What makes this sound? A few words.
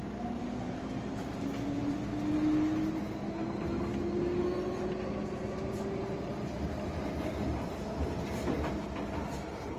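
subway train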